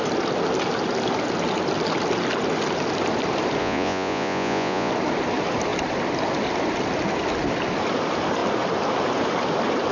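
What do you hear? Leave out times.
Shallow rocky stream running steadily.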